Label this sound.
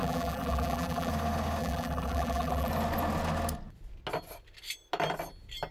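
power tool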